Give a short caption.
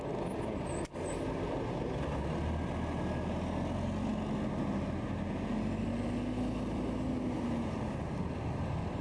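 Motor vehicle driving: a steady rumble of engine and road noise, with the engine note rising and falling.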